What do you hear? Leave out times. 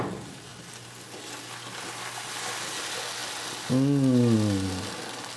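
Egg frying in a hot nonstick pan as an omelet is lifted and turned with a spatula, runny egg running out into the pan.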